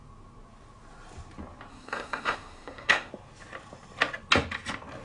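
Small plastic toys and dollhouse parts being handled, giving irregular light clicks and knocks that start about two seconds in.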